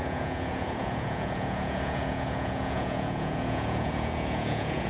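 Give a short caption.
Yamaha Wolverine 450 quad's single-cylinder four-stroke engine running and revving under the rider, its pitch rising and falling as the quad is ridden up onto two wheels and past.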